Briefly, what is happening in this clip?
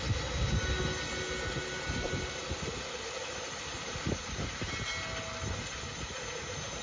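Milwaukee M12 brushless cordless drill boring a twist bit into a wooden beam, its motor whining steadily under load.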